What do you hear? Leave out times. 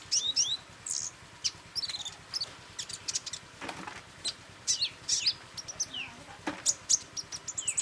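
Van Hasselt's sunbird (kolibri ninja) twittering: rapid clusters of short, high chirps and quick rising and falling notes, over a faint low hum.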